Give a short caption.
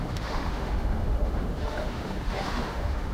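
Small waves lapping and splashing over a pebble lakeshore.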